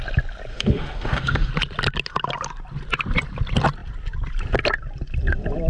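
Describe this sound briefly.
Muffled gurgling and sloshing of seawater around a camera held just under the surface.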